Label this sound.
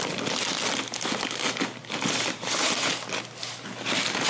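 plastic wrap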